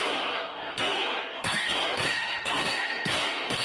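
A fast string of about ten gunshots from a firearm in a practical shooting course of fire. There is a short gap after the first shot, then shots come roughly two to three a second. Each shot has a brief echo off the concrete walls of the shooting bay.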